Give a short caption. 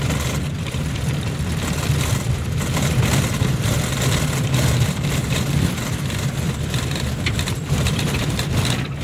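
Engine and road noise of a moving vehicle heard from inside the cabin: a steady low drone.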